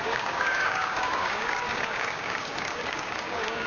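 Audience applause with voices mixed in, loud and steady, then cut off abruptly with a click just before the end as the videotape recording stops.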